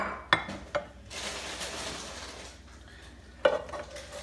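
A wooden spatula scraping and scooping fried rice in a hot pan, with a few sharp taps against the pan and bowl and a hiss of sizzling rice. A louder knock comes near the end.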